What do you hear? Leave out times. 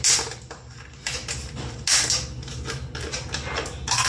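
Small plastic makeup items being handled and opened.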